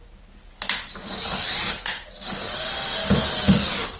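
Cordless drill driving small wood screws into plywood panels, in two short runs of motor whine: the first about a second in, the second just after two seconds. Two sharp knocks come near the end of the second run.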